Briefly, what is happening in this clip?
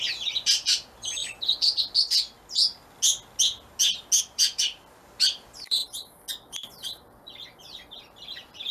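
Fledgling goldfinch calling.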